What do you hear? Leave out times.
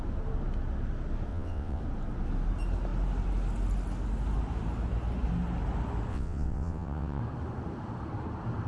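City street traffic.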